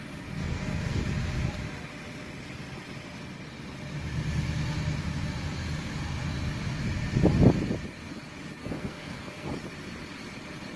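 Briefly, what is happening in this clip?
Crane truck's engine running under load.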